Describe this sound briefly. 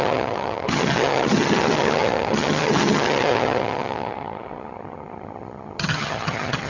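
Aerial fireworks going off in quick succession.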